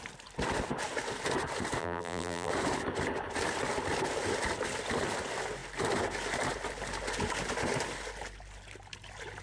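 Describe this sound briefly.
Large carp thrashing in a water-filled tarpaulin live well, with irregular splashing and sloshing water.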